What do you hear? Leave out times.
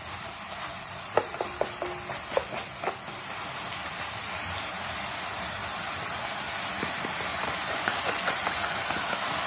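Beef, water mimosa and dried chilies sizzling in a hot wok, stirred with a spatula that scrapes and clicks against the pan.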